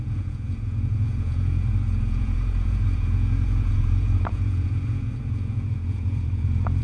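Kawasaki Z1000 inline-four engine running steadily at low revs as the motorcycle rolls slowly, with two short clicks, one about four and a half seconds in and one near the end.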